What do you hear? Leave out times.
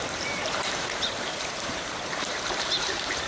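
Small waves lapping and trickling along a rocky, kelp-covered shoreline: a steady soft wash with scattered sharp ticks and pops.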